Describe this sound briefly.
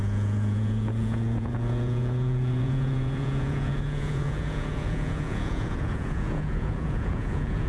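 Tuned Peugeot 206 2.0 HDi four-cylinder turbodiesel, with a larger TD04L turbo, decat and silencer delete, pulling under load as the car is driven hard.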